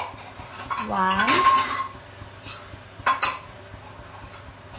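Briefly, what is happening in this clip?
Pressure cooker whistling.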